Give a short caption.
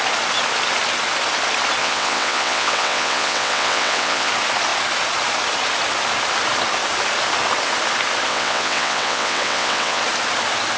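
Steady rush of running water in a polar bear pool, even throughout, with no distinct splashes standing out.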